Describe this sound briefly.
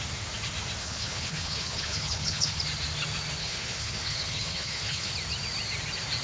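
Ducklings in a tree-cavity nest peeping over and over in high, thin notes.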